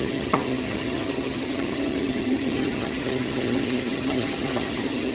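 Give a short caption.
Spicy instant jjamppong broth with noodles bubbling at a boil in a pan, stirred with chopsticks. Chopsticks click against the pan now and then.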